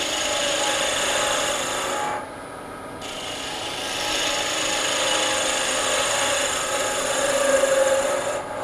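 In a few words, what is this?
wood lathe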